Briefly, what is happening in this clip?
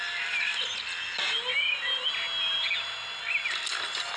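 Radio-controlled Liebherr R944B model excavator working: the whine of its electric motors and hydraulic pump rises and falls in pitch as the arm digs, lifts and swings.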